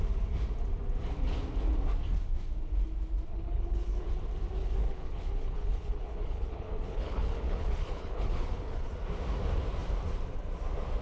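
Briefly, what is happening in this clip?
Budapest Metro Line 3 train running in the tunnel, heard from inside the passenger car: a loud, steady, deep rumble of wheels on rails.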